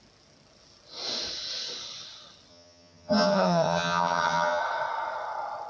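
A man breathing deeply while holding a stretch: a breath, then a long voiced sigh of about three seconds, sliding down in pitch.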